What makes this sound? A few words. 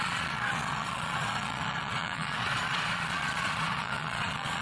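lawn mower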